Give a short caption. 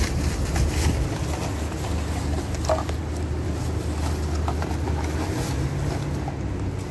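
A steady low hum.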